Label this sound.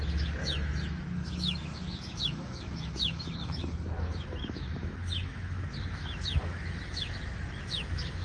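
bird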